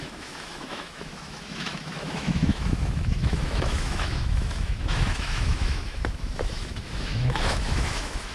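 Wind buffeting the microphone during a fast ski descent, with the hiss and scrape of skis sliding and turning on packed snow. It is softer for the first two seconds or so, then picks up.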